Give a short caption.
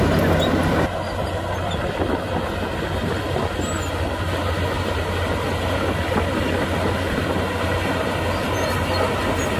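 Heavy Komatsu crawler bulldozer working: its diesel engine runs steadily under load while the steel tracks clank and squeal.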